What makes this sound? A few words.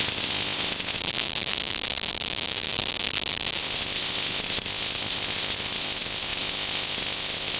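hiss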